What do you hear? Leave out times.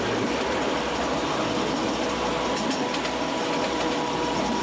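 Miniature railway train running along the track, a steady noise with a constant whine.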